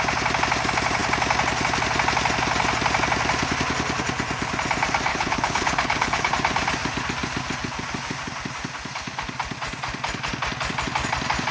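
Single-cylinder diesel engine of a công nông farm truck chugging with an even, rapid beat. It eases off, slower and quieter, about two-thirds of the way through, then picks up again near the end.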